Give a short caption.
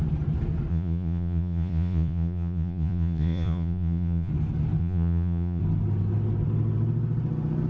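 Car engine heard from inside the cabin, running at low revs.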